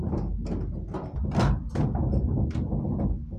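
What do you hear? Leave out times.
Machinery of a working windmill turning in the wind.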